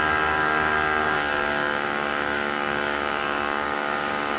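Small airbrush compressor running with a steady, even motor hum, its pitch settling slightly lower about one and a half seconds in.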